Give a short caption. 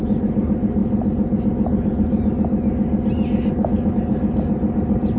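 An engine running at a steady pace: a low, even drone with a fast regular pulse, unchanging throughout. A few faint short chirps sound over it.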